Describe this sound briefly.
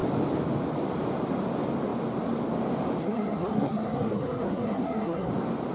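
Electric trains moving through a station.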